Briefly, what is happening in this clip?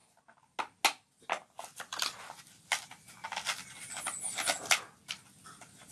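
A small metal tool scraping and gouging the fibrous inside of a hollowed coconut fruit: irregular crunching, rasping strokes with short pauses between them.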